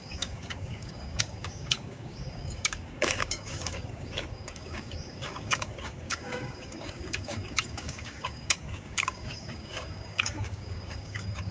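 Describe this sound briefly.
Eating with chopsticks from a ceramic plate: scattered sharp clicks and taps of the chopsticks on the plate and bowl, with chewing.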